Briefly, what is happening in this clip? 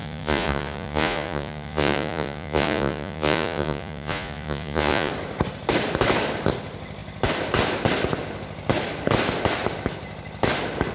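A steady low motor drone.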